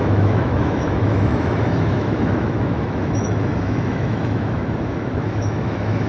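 Double-stack container freight train of BNSF well cars rolling past at close range: a steady rumble and rattle of wheels on the rails, with a few brief faint high squeaks now and then.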